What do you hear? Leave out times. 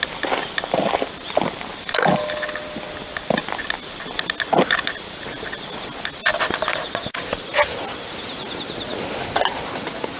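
Close handling of camping gear on grass: scattered clicks, knocks and rustling.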